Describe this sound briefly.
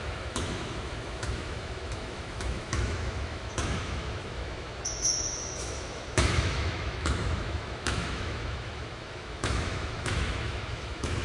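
A basketball bouncing on a hardwood gym floor: sharp, echoing thuds at irregular intervals as it is dribbled, shot and rebounded.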